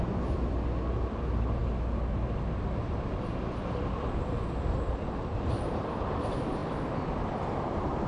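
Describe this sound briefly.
Steady rush of wind on the microphone from riding an electric scooter, over the noise of city street traffic.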